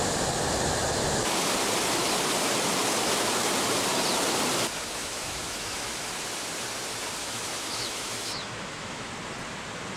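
Mountain waterfalls rushing: a steady hiss of falling water that changes character abruptly a few times, dropping in level about four and a half seconds in.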